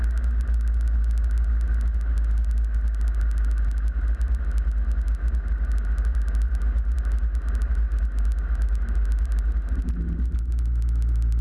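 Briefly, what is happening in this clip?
Cockpit sound of a Cozy Mk4 pusher canard aircraft on final approach: a steady, loud low drone of engine, propeller and wind.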